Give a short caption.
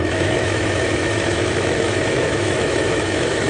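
Metal lathe running steadily while a carbide-insert tool turns down a spinning steel workpiece held by the chuck and a tailstock live centre: a steady motor and gearbox hum with cutting noise.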